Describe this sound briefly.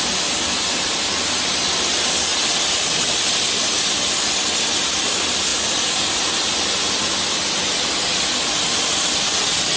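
CNC hot spinning machine forming a red-hot workpiece: a loud, steady hiss from its heating torch flame over a steady machine hum, with no separate knocks or strokes.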